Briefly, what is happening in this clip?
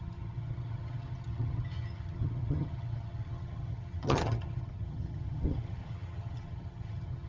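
An engine runs with a steady low hum while scrap metal crashes.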